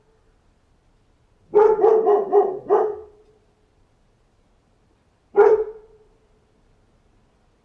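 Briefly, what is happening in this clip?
A dog barking. One bark.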